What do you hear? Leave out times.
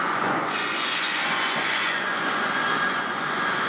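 Sawmill machinery running with a steady din of saws and chain conveyors moving boards.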